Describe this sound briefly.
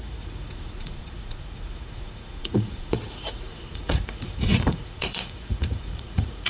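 Nail-stamping work on a metal image plate: polish applied, the excess scraped off, and a rectangular stamper pressed on to pick up the design. It is heard as scattered light scrapes, taps and clicks.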